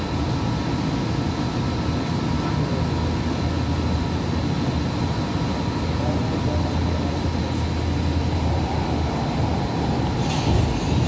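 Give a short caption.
A New Jersey Transit Hudson-Bergen Light Rail car running at speed, heard from inside: a steady rumble of the wheels on the rails with a few faint, steady high whine tones.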